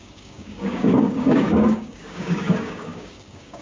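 Water sloshing in a large tub of washing-up water as plates are pushed down and moved around in it, loudest about a second in with a smaller slosh near the end. A tap runs steadily into the tub underneath.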